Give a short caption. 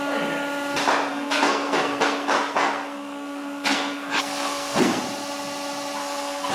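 A marking pen scratching as it traces around a card pattern on sheepskin leather, with the stiff card rustling and tapping as it is handled and moved. A steady workshop hum runs underneath.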